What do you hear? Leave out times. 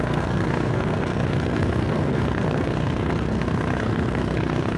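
Honda H'ness CB350's single-cylinder engine and exhaust running steadily at highway cruising speed, heard from the saddle of the moving bike.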